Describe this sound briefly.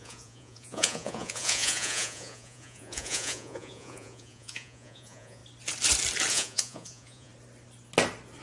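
Wax paper crinkling and rustling in several short bursts as almond-bark-coated cookies are peeled off it and lifted, over a faint steady low hum.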